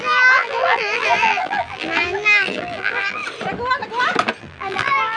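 A crowd of children's and adults' voices shouting and chattering over one another, several high-pitched voices at once with no single clear speaker.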